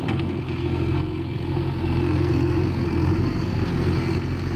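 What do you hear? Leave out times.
JCB 3DX backhoe loader's diesel engine running steadily, its note shifting up and down several times under the load of the hydraulics as the bucket and backhoe arm lever the machine out of the field.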